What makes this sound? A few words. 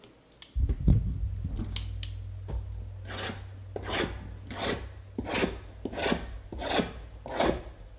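cardboard box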